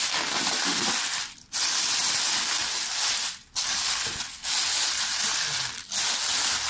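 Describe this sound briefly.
Thin plastic carry-out bag crinkling and rustling loudly, close up, as hands pull it open and work a styrofoam takeout container out of it, with a few brief pauses.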